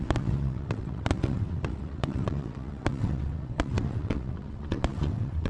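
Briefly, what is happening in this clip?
Aerial fireworks display: a rapid, continuous barrage of sharp cracks and bangs over a steady low rumble.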